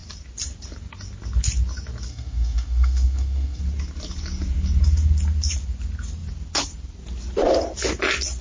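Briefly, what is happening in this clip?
Close-miked chewing of chili-sauced chicken feet, with wet mouth clicks and smacks at irregular intervals.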